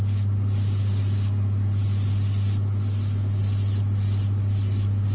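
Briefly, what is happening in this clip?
Paint spray hissing steadily onto small silver-painted model parts.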